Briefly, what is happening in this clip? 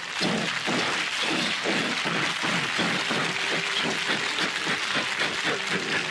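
A man imitating battle noise with his voice into a microphone: a dense, rapid rattle of mouth-made machine-gun fire and blasts.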